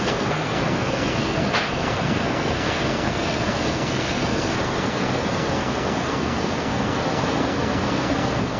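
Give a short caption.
Hurricane wind and heavy driving rain making a steady rushing noise, with wind buffeting the microphone.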